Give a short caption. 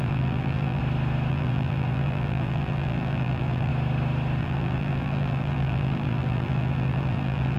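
An engine runs steadily at a constant drone.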